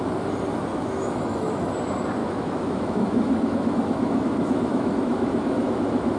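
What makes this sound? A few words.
train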